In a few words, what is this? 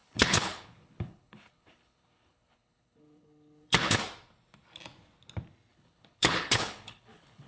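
nail gun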